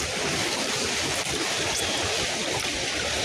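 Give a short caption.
A faint, steady hiss of outdoor background noise, with scattered small clicks and smacks from people eating with their hands.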